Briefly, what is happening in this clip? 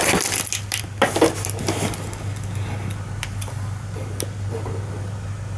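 A cardboard parcel being opened by hand.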